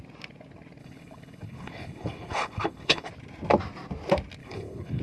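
Sea water lapping and slapping against a small fishing boat, with several short knocks and splashes between about two and five seconds in.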